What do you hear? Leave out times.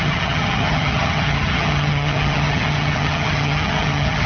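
Crawler bulldozer's diesel engine running steadily as the machine pushes mud with its blade.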